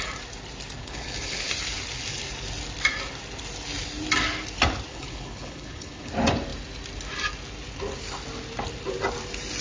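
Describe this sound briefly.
Egg omelette with cheese slices sizzling in oil in a nonstick frying pan. A slotted spatula scrapes and taps against the pan now and then as the omelette is folded over.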